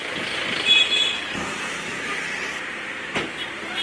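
Road traffic noise: a steady rushing sound of a vehicle going by, with a single sharp click about three and a half seconds in.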